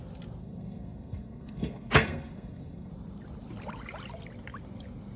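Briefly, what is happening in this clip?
Water lapping and splashing around people standing chest-deep.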